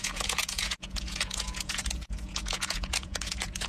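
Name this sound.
foil sachet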